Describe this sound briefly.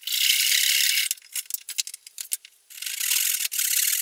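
Pencil drawing lines along pine boards.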